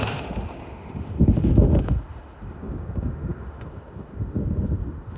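Wind buffeting the microphone in irregular low gusts, after a loud hiss that drops away about half a second in.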